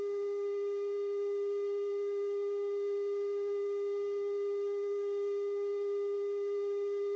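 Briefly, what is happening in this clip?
Steady 420 Hz television test tone, one unbroken pitch with faint higher overtones, sent with the color bars while the station is off the air after sign-off.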